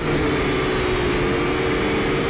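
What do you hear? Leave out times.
Small RC quadcopter's motors and propellers whirring loudly and steadily, heard from its own onboard camera, the pitch wavering slightly as it manoeuvres.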